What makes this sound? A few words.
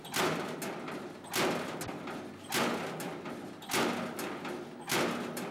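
thud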